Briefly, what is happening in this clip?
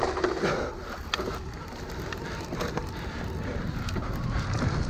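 Luna X2 electric mountain bike ridden fast down a dirt singletrack: steady rush of tyre and wind noise, with the crackle of tyres over dry leaves and dirt. Occasional sharp knocks from the bike going over bumps.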